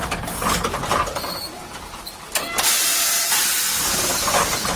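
Compressed air hissing from the pneumatic system of a Hiroshima Electric Railway 570-type tram, with clicks and rattles in the cab. A sudden loud burst of air release comes about two and a half seconds in and fades over the next second or so, as the standing tram gets ready to depart.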